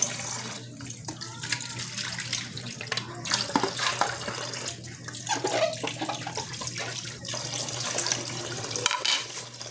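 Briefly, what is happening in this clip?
Water splashing and running while freshly boiled freshwater crabs are washed and cleaned by hand, with frequent small splashes and clicks of shell handling.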